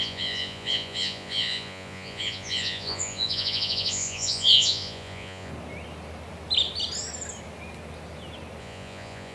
Chemin des Ronferons, Merville-Franceville-Plage, France - Different birds
Différents birds during the Covid-19 pandemic, Zoom H6 & Rode NTG4+